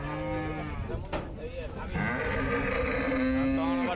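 Cow mooing: a call in the first second, then a longer, louder moo held on a steady pitch from about two seconds in until near the end.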